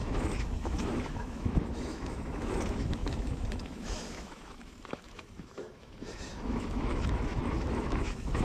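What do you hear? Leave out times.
Mountain bike riding a dirt pumptrack: tyres rolling on packed dirt, with frequent knocks and rattles from the bike over the bumps, dropping away briefly a few times.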